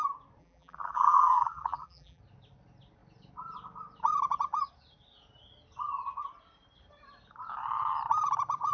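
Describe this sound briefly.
Zebra dove (perkutut) cooing.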